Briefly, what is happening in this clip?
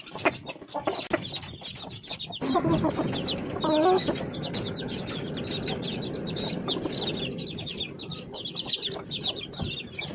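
Chickens clucking and pecking at raw fish scraps on concrete, with many short clicks of beaks striking the slab.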